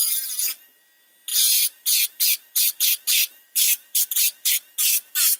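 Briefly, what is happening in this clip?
Small motor of a battery-powered electric nail file whining at high pitch, its pitch wavering, as a pointed detail bit is worked against a fingernail. It comes in bursts.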